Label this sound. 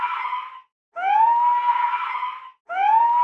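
fur seal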